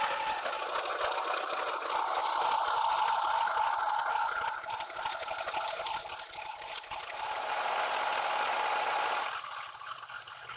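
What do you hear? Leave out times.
A face mill cutting a long steel bar on a metal planer mill: a steady cutting noise with a held ringing tone.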